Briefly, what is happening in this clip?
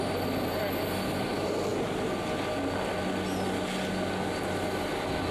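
Detachable high-speed quad chairlift running through its terminal: a steady mechanical whine and hum of several held tones from the lift's wheels and machinery as the chair rolls along.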